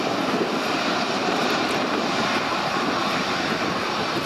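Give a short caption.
Airbus A319 airliner's twin jet engines running as it rolls along the runway after landing.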